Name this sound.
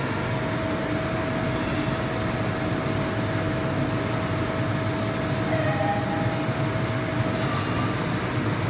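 machinery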